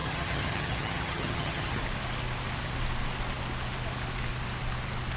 Autour de la fontaine Marocaine du Parc des Thermes.